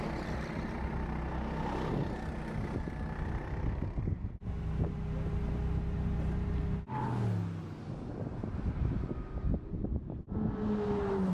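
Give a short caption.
Sports-car and go-kart engines in a run of short clips that cut abruptly from one to the next.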